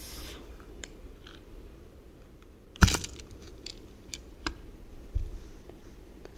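Small hinged jewellery box with a leatherette cover being opened by hand: a soft rustle of handling, then one sharp click about three seconds in as the lid snaps open, followed by a few faint clicks.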